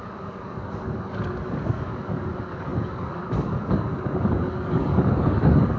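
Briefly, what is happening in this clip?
Wind buffeting the microphone of a camera carried outdoors.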